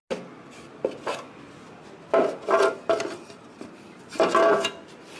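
Plastic food processor parts being handled and fitted onto the bowl: a few light clicks, then two louder bursts of plastic clatter, about two and four seconds in.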